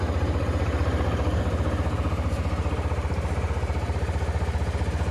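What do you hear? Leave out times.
Suzuki Skywave 250 scooter's single-cylinder four-stroke engine idling steadily.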